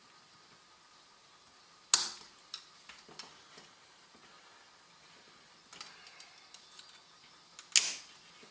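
Plastic trim ring being pried and snapped off a motorcycle gauge housing: three sharp plastic clicks, about one and a half seconds in, about seven and a half seconds in and just before the end, with lighter ticks and creaks between.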